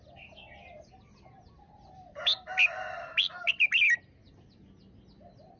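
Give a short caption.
Red-whiskered bulbul singing.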